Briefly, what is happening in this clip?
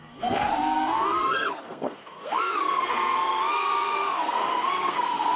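Brushless motors and propellers of a Holybro Kopis Mini FPV quadcopter, heard from the camera mounted on it: a quiet hum.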